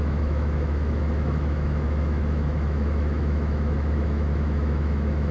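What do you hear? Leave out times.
Airbus A319 in flight, heard from inside the cabin: the steady, deep drone of its jet engines and the airflow, with a few faint steady hums above it.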